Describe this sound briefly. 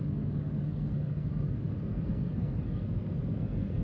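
Steady low rumble of an airliner in flight, heard from inside the passenger cabin.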